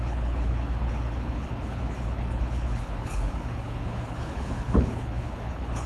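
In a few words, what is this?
hum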